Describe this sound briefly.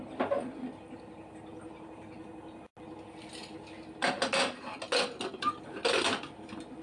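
Aluminium pressure cooker clanking against the pan supports of a steel gas stove as it is set on the burner and its lid and handles are handled.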